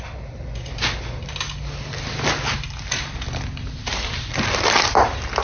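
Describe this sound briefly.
Grip tape being wound around a fishing pole's handle: the plastic tape and its backing strip rustle and crinkle as it is pulled and wrapped.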